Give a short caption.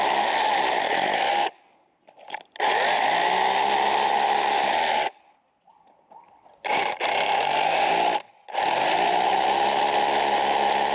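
Parkside Performance 20 V cordless rotary hammer hammer-drilling into a masonry wall.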